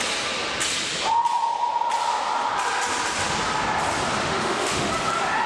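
Kendo competitors' kiai: a high, drawn-out shout begins about a second in and is held for a couple of seconds, and another rises near the end, over steady hall noise. A few sharp knocks come in the first two seconds.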